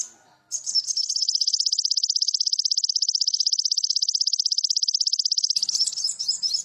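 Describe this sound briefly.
Olive-backed sunbird (sogon) singing: a few short high chirps.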